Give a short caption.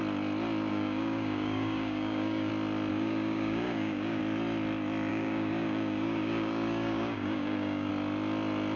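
Small 35 cc four-stroke engine of a motorized mountain bike running at a steady speed.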